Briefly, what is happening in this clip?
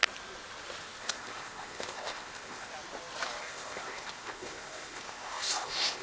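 Background chatter of people talking at a distance, with no clear words, over a steady hiss of outdoor noise.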